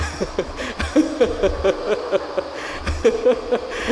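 A man laughing into a handheld microphone, in quick repeated "ha-ha" pulses. There are two bouts of laughter, the second starting about three seconds in.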